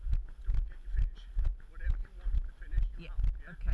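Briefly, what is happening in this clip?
Walking footsteps jolting a body-worn camera.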